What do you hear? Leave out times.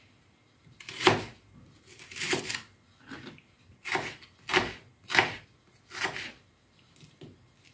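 Kitchen knife slicing a peeled onion on a cutting board.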